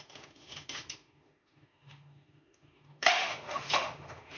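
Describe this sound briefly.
Kitchenware being handled on a table: a steel pot and glass dishware knocking and scraping in several short bursts of clatter.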